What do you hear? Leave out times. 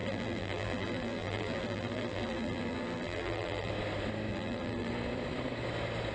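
Speedway midget car engine running hard, heard from the cockpit as the car laps a dirt oval. Its pitch rises and falls again and again.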